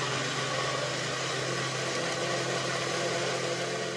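NutriBullet 600 Series personal blender running at full speed, its motor steady and loud as it blends leafy green vegetables into juice.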